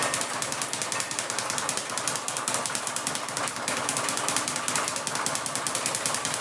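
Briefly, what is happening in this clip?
Speed bag being punched in a fast, continuous rattle, the leather bag drumming against its rebound board.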